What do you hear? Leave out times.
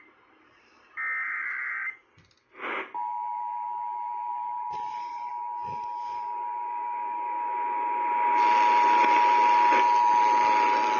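Emergency Alert System tones playing through a small AM radio's speaker.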